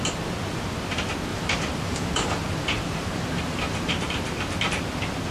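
Computer keyboard keys tapped one at a time: a dozen or more faint, irregularly spaced clicks.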